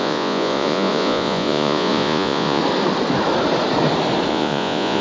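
Steady rush of a flowing river's current, an even noise with no breaks.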